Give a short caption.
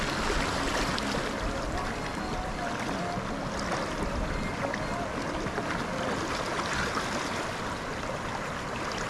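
Shallow, fast river water rushing over stones, a steady dense hiss of flowing water.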